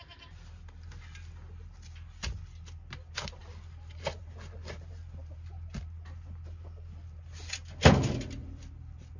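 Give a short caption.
Shovelling loose compost into a wheelbarrow: scattered light scrapes and knocks of the shovel.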